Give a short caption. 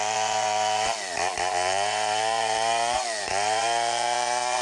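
Stihl 070 chainsaw, a large two-stroke, ripping lengthwise along a log.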